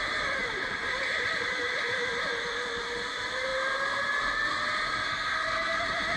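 Electric go-kart motor whining under driving, its pitch dipping about half a second in and then climbing over the next few seconds as the kart speeds up, over steady tyre and track noise.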